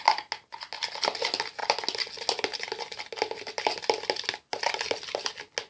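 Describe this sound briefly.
Shaving gel being stirred and worked with a spoon in a plastic jug to make foam.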